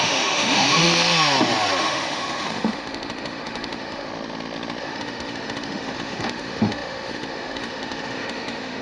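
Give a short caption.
Husqvarna 142 two-stroke chainsaw rapidly cross-cutting slab wood into short firewood pieces.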